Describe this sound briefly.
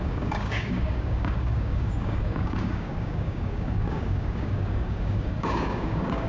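Tennis balls knocking: bouncing on the court and being struck by rackets, scattered single knocks.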